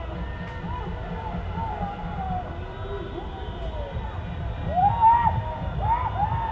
Le maire a été élu.
Pour son élection c'est la liesse, et l'occasion de faire un maximum de bruit. Le défilé de voitures avait tant fait d'oxydes d'azotes que le laindemain encore, l'air s'était chargé en ozone, c'était aussi difficile de respirer que si on était dans le massif de la vanoise en métropole l'année 2003 où les valeurs d'ozones peuvent grimper à plus de 300 microgramme par mètres cubes.
Réunion, March 2014